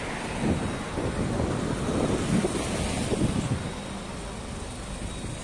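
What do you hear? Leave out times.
Road traffic on a busy city street, a steady wash of passing cars and vans.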